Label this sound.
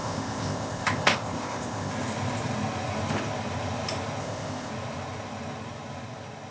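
ambient noise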